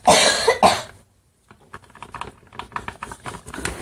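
A child coughing, two loud coughs within the first second, followed by a run of light clicks and taps from hands handling a plastic tub.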